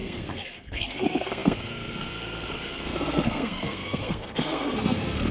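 Traxxas Stampede RC truck's electric motor and drivetrain whining at high revs as its wheels spin and churn through deep snow. The whine dips briefly about a second in and again a little past four seconds.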